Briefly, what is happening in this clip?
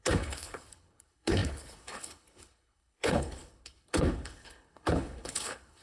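Axe blows biting into the side of a log as it is hewn flat, splitting off chips.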